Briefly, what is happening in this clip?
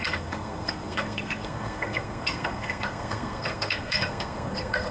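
Hand ratchet wrench clicking in short, irregular runs as nuts on the engine's manifold are backed off.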